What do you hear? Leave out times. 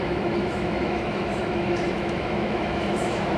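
Cabin running noise of an Alstom Metropolis C830C metro train travelling through a tunnel.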